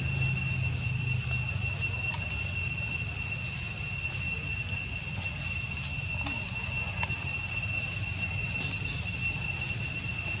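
Steady high-pitched insect drone holding two even tones, over a low steady rumble.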